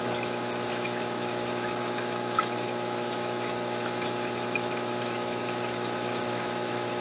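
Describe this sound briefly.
Aquarium filter return splashing and trickling steadily into the tank water, with scattered small drips and a steady hum underneath.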